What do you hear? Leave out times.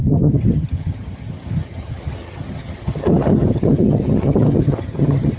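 Wind buffeting the microphone in irregular gusts, surging and easing.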